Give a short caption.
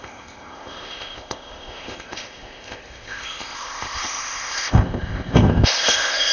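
A few sharp knocks.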